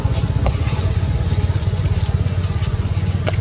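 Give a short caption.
A steady low engine-like hum, with a few sharp clicks scattered through it.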